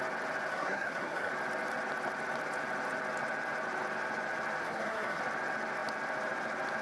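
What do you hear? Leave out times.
Milling machine running in the highest gear of its low range, a large end mill cutting into a metal part with a steady drone of the cut and a constant whine from the gears.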